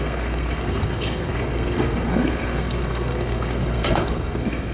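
Pot of potato greens simmering in oil and broth, a steady bubbling hiss as it cooks down. A metal spoon knocks against the pot once about four seconds in.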